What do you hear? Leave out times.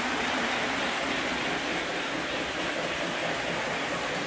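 Several Lionel O-gauge model trains running on their metal track: a steady rolling rumble and clatter of wheels and motors.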